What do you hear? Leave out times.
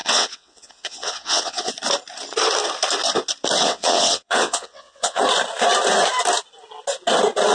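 Fresh banana leaves rustling and tearing in irregular bursts with short pauses, as they are trimmed into round plates around a steel plate.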